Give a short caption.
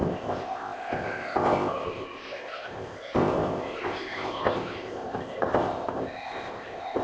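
Heavy thuds of wrestlers hitting each other and the wrestling ring's boards and mat.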